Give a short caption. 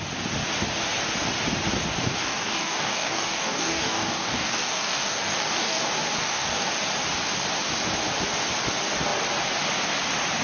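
Water pouring over a river weir.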